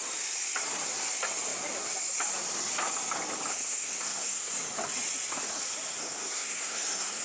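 Narrow-gauge steam locomotive No. 7 'Spitfire' moving off, with a steady loud hiss of steam venting at its cylinders and a few faint clicks. The hiss eases a little near the end as it draws away.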